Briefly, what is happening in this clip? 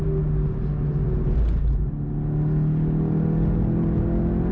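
A 2019 VW Golf 7 GTI TCR's turbocharged four-cylinder engine with DSG gearbox, heard from inside the cabin at speed. Its pitch falls and rises with the throttle and gear changes.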